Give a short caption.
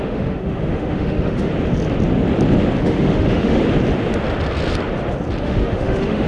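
Wind rushing over the camera's microphone while skiing downhill, mixed with the skis running over snow.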